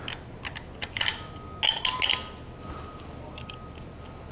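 Light metallic clicks from a Ruger single action revolver as its cylinder is refitted and handled: a few scattered clicks, the loudest a pair about two seconds in.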